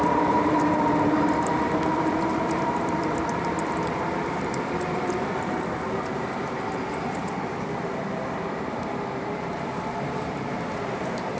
Via Gioacchino Rossini, Cantù Asnago CO, Italy - Train station with train announcement.
High speed train incoming, then an announcement on the loudspeaker, sounds of road works, an airplane and a second train.
Recorded on a Zoom N5. Low-pass filter.
ig@abandonedsounds